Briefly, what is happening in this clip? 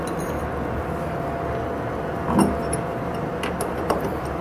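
T-handle chuck key clicking against a metal three-jaw lathe chuck as the jaws are tightened and the chuck is turned by hand: a few scattered metallic clicks over a steady background hum.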